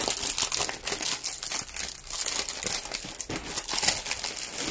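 Thin plastic packaging crinkling and rustling under hands in a dense, irregular run of crackles.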